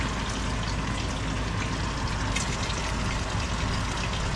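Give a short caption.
Curry chicken and cauliflower simmering in a frying pan on a gas stove: a steady bubbling hiss, with faint light clicks now and then as a spatula stirs it.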